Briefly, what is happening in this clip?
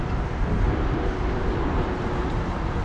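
Street traffic heard from a moving bicycle, with wind rumbling on the microphone and a steady vehicle hum running underneath.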